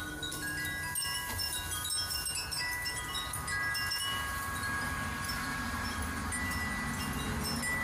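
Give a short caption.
Wind chimes ringing in the breeze.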